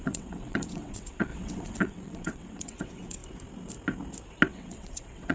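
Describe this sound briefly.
Glass marbles released one at a time roll down a serpentine groove and click sharply into a growing line of marbles held back by a block.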